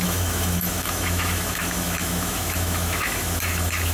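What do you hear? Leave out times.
Small, irregular clicks and ticks of metal bolts, nuts and bearings being handled and fitted into a 3D printed plastic block by hand, over a steady low hum.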